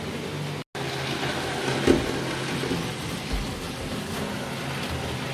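N-scale model train running along the track: a steady whirring hiss from its small motor and wheels on the rails, with a single click about two seconds in. The sound cuts out for a moment about half a second in.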